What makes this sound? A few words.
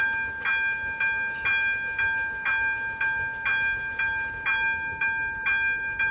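crossing bell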